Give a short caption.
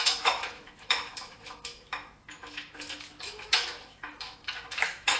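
Metal hand tools clicking and clinking against engine bolts as they are loosened with a spanner: irregular sharp metallic clicks in clusters.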